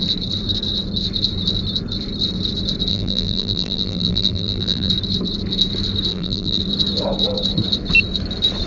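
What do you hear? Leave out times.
Low-profile baitcasting reel with a line counter being cranked steadily while a fish is played: a continuous high whirring crowded with fast ticking. A faint low steady hum from the boat's outboard motor lies underneath.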